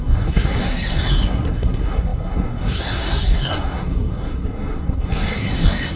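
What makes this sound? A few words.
fishing reel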